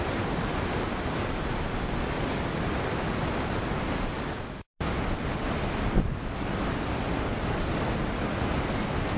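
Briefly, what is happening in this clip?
Flooded rapids of the James River: a steady, even rush of white water breaking over rocks.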